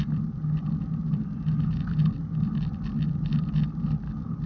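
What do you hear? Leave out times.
Steady low rumble of wind and road noise on the microphone of a moving bicycle, unbroken and loud throughout.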